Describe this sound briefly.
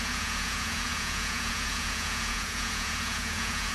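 Light aircraft's piston engine and propeller droning steadily in cruise flight, with a constant rush of airflow.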